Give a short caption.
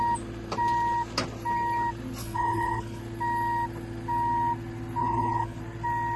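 JCB 3TS-8T Teleskid compact track loader's 74-horsepower diesel engine running as the machine backs up.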